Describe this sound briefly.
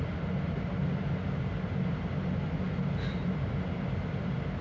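Steady low rumble of a regional express train carriage heard from inside as the train runs slowly along the track, with a couple of faint clicks.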